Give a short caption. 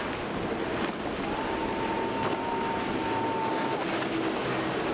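Outboard motors of small center-console boats running at speed, a steady drone under the hiss of spray and waves, with wind buffeting the microphone.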